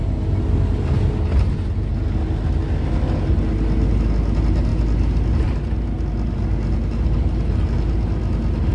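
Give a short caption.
Scania N230UD OmniCity double-decker bus running along the road, heard from inside the passenger cabin: a steady low engine drone with a faint humming tone from the ZF automatic gearbox, and a few short rattles.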